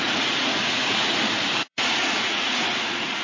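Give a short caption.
H0 model train, a Roco Taurus electric locomotive pulling eight four-axle tank wagons, running along the track with a steady rolling noise.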